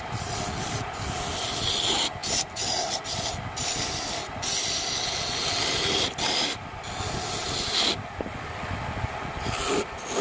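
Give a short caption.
A hand chisel cutting into wood spinning on a homemade wood lathe: a continuous scraping rasp, broken by many brief gaps as the tool lifts off the wood.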